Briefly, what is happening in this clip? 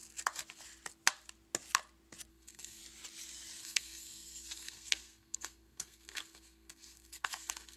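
A metal spoon stirring apple wedges in a bowl, with irregular clicks and knocks as the spoon hits the bowl and the slices.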